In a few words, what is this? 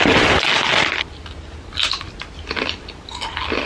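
chewing chips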